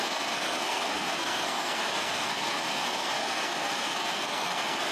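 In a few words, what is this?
river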